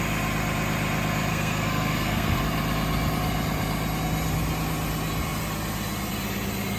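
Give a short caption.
Freightliner M2 tow truck's engine idling steadily.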